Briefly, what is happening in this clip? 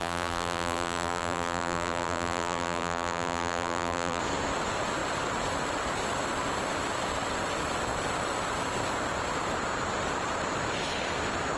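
Skyhunter FPV model plane's electric motor and propeller running steadily in flight, heard from the onboard camera as a constant rush of air and propeller noise with a thin high motor whine that dips slightly in pitch now and then.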